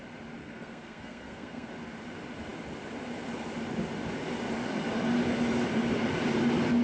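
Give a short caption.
Electric multiple units at a station platform.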